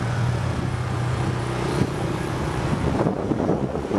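Small motorbike engine running steadily at a cruise, heard from the machine being ridden, with road noise. Wind buffets the microphone in the last second.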